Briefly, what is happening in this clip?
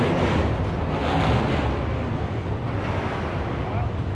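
Wind noise on the microphone, swelling and easing, over a background of people talking.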